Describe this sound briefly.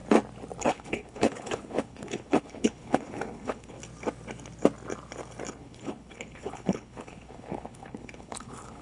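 Close-miked chewing and biting of a breaded, deep-fried hanpen fish cake with cheese, with many small crisp crackles from the fried coating.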